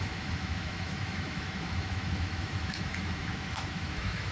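Steady cabin noise inside a jet airliner: a low engine and air rumble with a hiss above it. A couple of faint clicks come about three and four seconds in.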